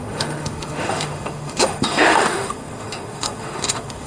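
Small, irregular metallic clicks and scrapes as a new brake pad is worked into the caliper bracket and its anti-rattle clips on a 2004 Toyota Tacoma, with a brief louder rustle a little after two seconds in.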